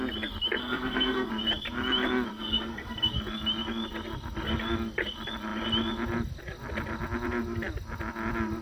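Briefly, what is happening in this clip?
A chorus of frogs calling from a pond: low, repeated croaking calls overlap, with occasional sharp clicks.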